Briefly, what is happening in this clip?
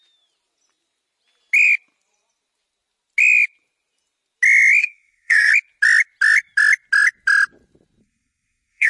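Nambu (tinamou) call whistle blown by mouth to imitate the bird.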